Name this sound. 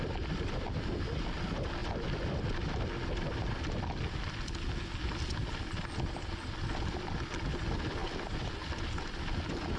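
wind noise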